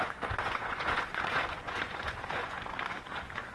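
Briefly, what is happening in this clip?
Plastic Ziploc bags crinkling and rustling as filled bags are handled and slid into a bigger freezer bag.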